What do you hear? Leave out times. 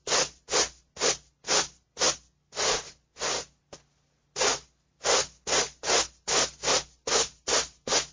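Corn broom sweeping carpet: a few long, slow swishes.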